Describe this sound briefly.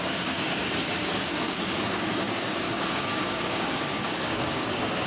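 Wheat flour mill that separates bran from the kernel, driven by an electric motor, running steadily: an even, unbroken mechanical noise as grain and flour pass through it.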